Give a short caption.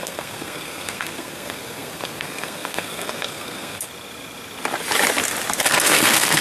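Clear plastic bag of shotshell wads crinkling as it is handled.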